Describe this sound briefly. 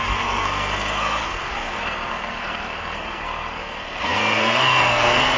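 The 2006 Yamaha FZ6S's 600 cc inline-four runs steadily at low speed.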